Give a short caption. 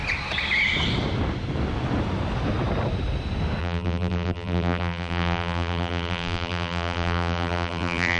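Indoor go-kart driven hard, a steady rumble of the kart running on the track, with tyres squealing through the corners.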